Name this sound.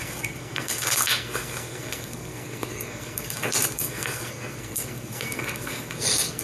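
touchpad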